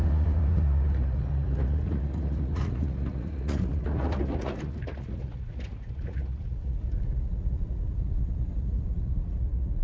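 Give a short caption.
Diesel semi truck hauling a loaded cattle trailer drives past on a gravel road: a steady low engine note that grows louder as it nears.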